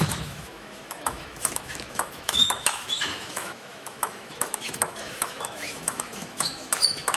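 Table tennis ball clicking off rackets and table in rallies: a string of sharp, irregularly spaced ticks, with short pauses between points.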